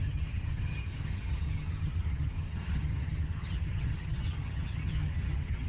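Gusty wind buffeting the microphone in low rumbles, with short, high, falling bird chirps scattered throughout.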